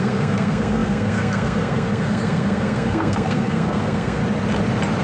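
Model steam locomotive running slowly along the layout track: a steady low hum, with a few light clicks about three seconds in.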